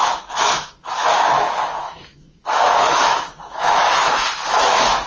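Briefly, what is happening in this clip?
Metal pan of dry pet food scraping across a concrete floor in a series of short drags with brief pauses between, as a raccoon tugs it along by the rim.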